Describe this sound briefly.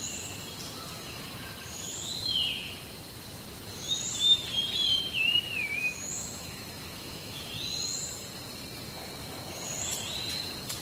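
Small birds calling.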